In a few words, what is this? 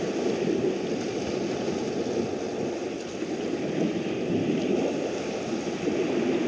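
sea waves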